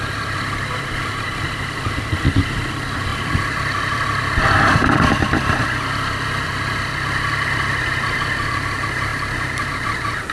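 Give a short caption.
Triumph Street Triple's three-cylinder engine running at low speed.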